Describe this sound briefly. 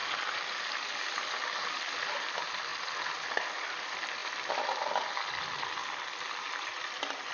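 Yogurt-marinated chicken sizzling steadily in hot oil with browned onions, as the yogurt marinade is poured into the pan from a bowl.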